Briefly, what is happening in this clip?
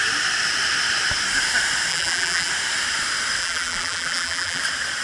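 Steady rushing of churning water in a river rapids ride channel around the raft, easing off slightly in loudness, with a few faint clicks.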